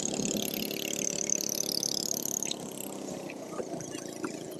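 Small boat engine running steadily, with a high hiss that fades before halfway and a few light knocks in the second half.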